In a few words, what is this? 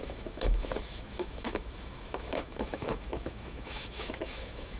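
fountain pen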